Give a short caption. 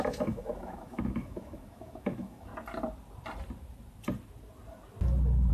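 Scattered light clicks and taps.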